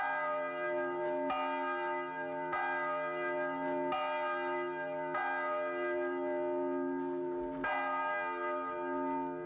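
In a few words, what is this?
church bell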